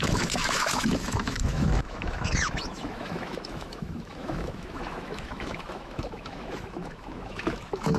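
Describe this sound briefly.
Seawater running into the footwells of a jet ski as it quietly floods through a slightly open back-left hatch, with clicks and knocks of fishing gear being handled throughout.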